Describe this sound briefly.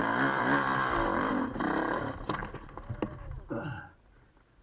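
Honda CRF450X single-cylinder four-stroke dirt bike engine pulling steadily.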